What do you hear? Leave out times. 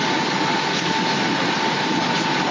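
Steady cabin noise of an airliner in flight, heard from inside by the window: an even rush of air and engine noise with a steady high whine running through it.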